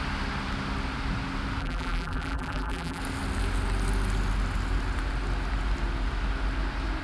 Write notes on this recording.
traffic, binaural, recorded for the quEAR soundart festival 2011